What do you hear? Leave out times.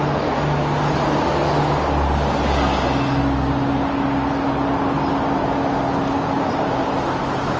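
Steady road traffic: vehicles running on a road below, a continuous rush with a low engine hum that shifts in pitch as different vehicles pass.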